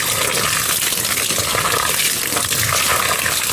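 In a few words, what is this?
laundry washing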